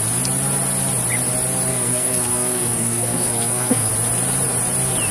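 Steady high-pitched insect chorus over a low hum that wavers slightly in pitch, with a few faint clicks.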